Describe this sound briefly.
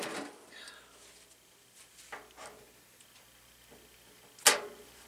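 Metal strain-relief pliers and a plastic cord strain-relief bushing knocking against a sheet-metal heater cabinet as the bushing is squeezed and forced into its hole.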